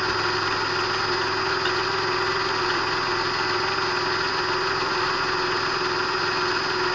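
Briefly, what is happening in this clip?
Vertical milling machine switched on with a click.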